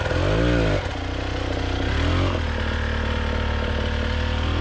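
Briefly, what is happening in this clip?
Enduro motorcycle engines revving hard, the pitch climbing and dropping repeatedly as the throttle is worked.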